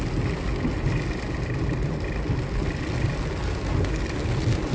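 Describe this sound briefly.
Car driving slowly through deep floodwater, heard from inside the cabin: a steady low rumble of the running engine under the rush of water pushed ahead of the front of the car.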